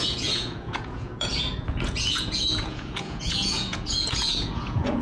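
Thick lomi egg noodles being slurped in from a fork: a series of short, wet sucking slurps, with a few sharp clicks of the fork on the plate.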